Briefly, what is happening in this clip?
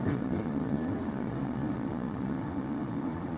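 Interior running noise of a ČD class 460 electric multiple unit under way: a steady rumble of the wheels on the rails with a constant hum underneath.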